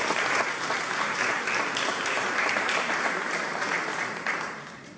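Audience applauding, a dense patter of many hands clapping that fades away about five seconds in.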